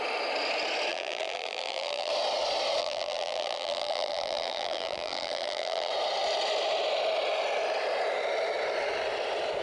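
Radio-controlled scale Volvo L250G wheel loader running and working, a steady whirring engine-like drone. A higher whine glides down in pitch about four and a half seconds in.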